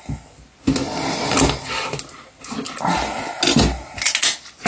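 A knife cutting into a food item wrapped in plastic, with the plastic wrapping rustling and crinkling as it is handled, and several sharp clicks and knocks in the second half.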